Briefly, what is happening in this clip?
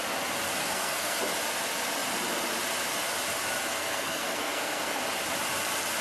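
Nine-head slab polishing machine running.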